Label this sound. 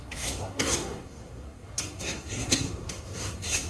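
knife sharpening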